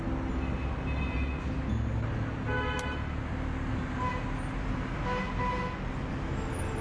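Steady city street traffic, cars and a bus driving past, with a short car horn toot about two and a half seconds in.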